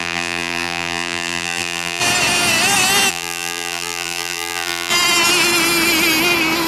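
Several radio-controlled racing boats running flat out together, their engines whining at a high pitch that wavers up and down as they throttle and turn. About halfway through, one engine's steady whine becomes the loudest and dips slightly in pitch.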